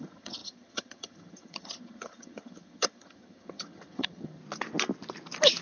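Scattered light clicks and taps, with a short, louder pitched sound near the end.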